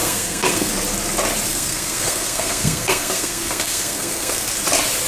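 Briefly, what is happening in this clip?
Spatula stirring boiled chickpeas into sizzling masala in a kadai: a steady sizzle with irregular scrapes and taps of the spatula against the pan.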